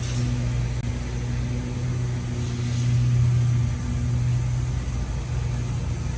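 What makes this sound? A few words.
engine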